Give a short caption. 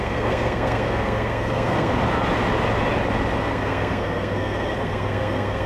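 Honda Africa Twin CRF1000L's parallel-twin engine running steadily while the bike rides along a dirt forest track, with a rush of wind and tyre noise.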